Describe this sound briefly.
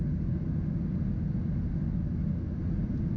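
Steady low rumble of a Boeing 737-800's CFM56-7B turbofan engines and airflow, heard from inside the passenger cabin.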